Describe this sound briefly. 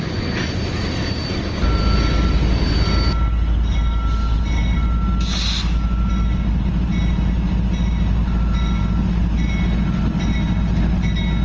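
CSX diesel freight train passing close by: a locomotive's engine rumble and wheel noise.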